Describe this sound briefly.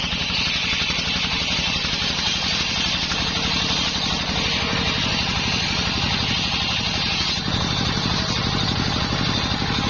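Homemade table circular saw, belt-driven by a stationary engine, ripping a mahogany log lengthwise.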